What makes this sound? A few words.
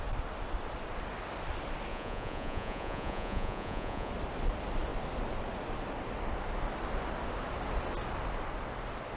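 ocean surf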